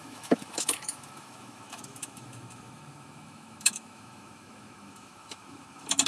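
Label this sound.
bike cable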